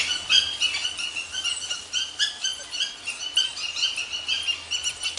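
Dhole pups begging for food: many short, high-pitched squeals and whines in quick succession.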